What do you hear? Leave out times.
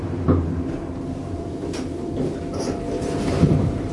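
Schindler traction elevator settling at the floor.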